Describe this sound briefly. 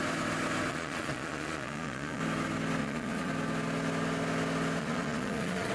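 A 6.0-litre L98 V8 with a 6L80 six-speed automatic, fitted in a Toyota 80 series Land Cruiser, running through a power run on a chassis dyno.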